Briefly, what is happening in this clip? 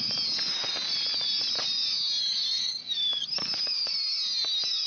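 T-Sky Gatling roman candle firing a rapid stream of whistling shots: shrill whistles that waver and fall, over a constant run of sharp pops.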